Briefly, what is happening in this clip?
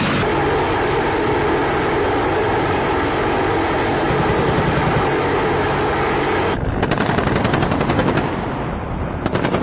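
Military attack helicopter in flight, loud.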